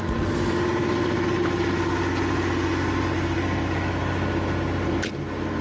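Sailboat's inboard engine running steadily under way, a constant even drone. There is a single sharp click about four and a half seconds in.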